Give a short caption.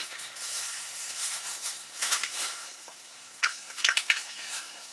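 Seeds frying in hot oil in an iron pan over a wood fire.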